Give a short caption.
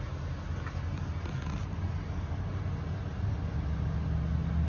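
Ford 6.8-litre V10 gas engine of a Class C motorhome idling steadily.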